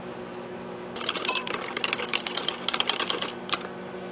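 A spoon stirring sauce in a small glass bowl, clicking quickly and steadily against the glass from about a second in until near the end.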